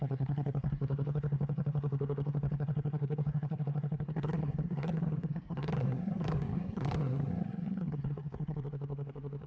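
Honda CBR250RR parallel-twin engine running through a custom dual undertail exhaust: it idles with an even pulse, is blipped sharply about five times in quick succession around the middle, then settles back to idle.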